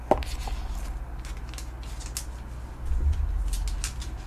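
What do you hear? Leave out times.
A trading card and its clear plastic sleeve being handled.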